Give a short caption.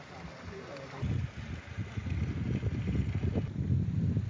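Outdoor voices talking.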